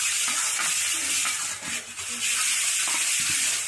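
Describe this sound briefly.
A steel-wool scrubber scouring stainless-steel dishes in a sink: a scratchy rasp in long stretches, with a few sharp clinks of steel dishes knocking together.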